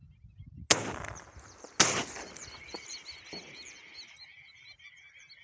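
Two shotgun shots about a second apart, followed by a flock of waterfowl calling as it takes flight over the water, many short calls overlapping.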